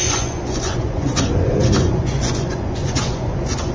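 Kitchen knife chopping fresh coriander leaves on a wooden cutting board: short crisp cuts, roughly two a second at an uneven pace.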